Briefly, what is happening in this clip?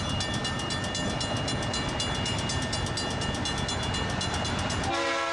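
Low rumble of approaching EMD SD38-2 diesel locomotives grows louder.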